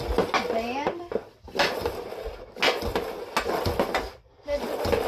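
CCM Ribcor Trigger 4 Pro stick blade clacking against a puck on plastic dryland tiles during stickhandling: quick, irregular clicks broken by a few brief pauses.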